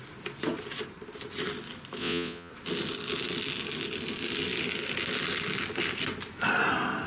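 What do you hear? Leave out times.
Tape being peeled off cartridge paper, with crinkling and rustling as the strips come away and are handled.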